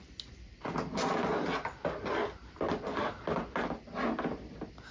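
Plastic toys clattering and knocking against a plastic play table as a child handles and puts them away, with several sharp knocks between about two and four seconds in.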